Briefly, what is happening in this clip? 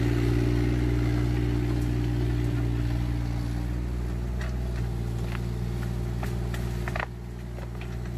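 Takeuchi TR216 mini excavator's diesel engine running steadily.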